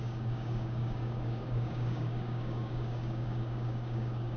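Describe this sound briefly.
A steady low hum with scattered faint clicks and rustles of handling.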